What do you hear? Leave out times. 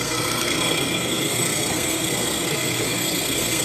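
Wood lathe spinning a bocote duck-call blank while a square-ended turning tool cuts it round.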